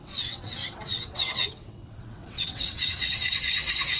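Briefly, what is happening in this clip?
Electric nail drill with a sanding band bit grinding down an artificial nail, a high-pitched whine that comes in repeated bursts as the bit is pressed to the nail and lifted off.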